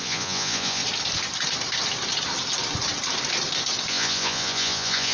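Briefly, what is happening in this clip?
Steady rushing-water hiss with many small crackles and ticks through it.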